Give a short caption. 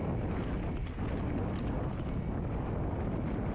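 Mountain bike running down a dirt trail: steady wind rush on the microphone mixed with tyre and rolling noise.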